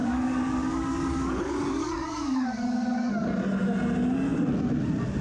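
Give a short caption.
Home-built FPV quadcopter's motors and propellers whining, the pitch rising and falling with the throttle.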